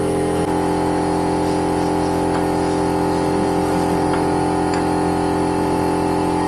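A machine starts abruptly and runs on with a steady, even hum at a constant pitch.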